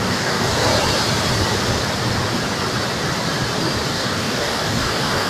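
Ocean surf: waves breaking and white foam washing over the shore in a steady, even rush of noise that swells slightly about half a second in.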